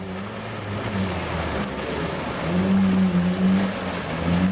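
Jeep Wrangler's engine running under load as it pushes through deep mud, with mud and water sloshing and spraying off the tyres; the engine note grows stronger about halfway through.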